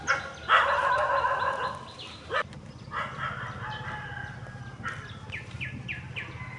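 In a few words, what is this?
rooster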